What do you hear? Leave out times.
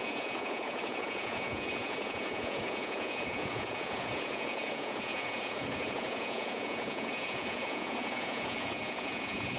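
Helicopter running steadily: a dense, unbroken engine and rotor noise with a steady high whine over it.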